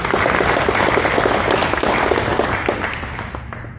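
A small congregation applauding: a round of hand claps that thins out and dies away near the end.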